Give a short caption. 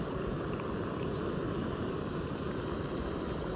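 Canister gas stove (Meva Spark) burner roaring steadily at high flame on a butane/propane cartridge, with a small pot of water on it at the boil.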